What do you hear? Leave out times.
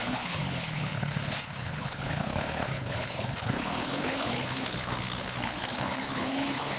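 Four-wheeler (ATV) engine revving up and dropping back several times as it is ridden in circles on ice and snow.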